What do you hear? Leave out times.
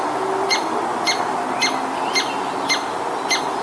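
Birds chirping outdoors.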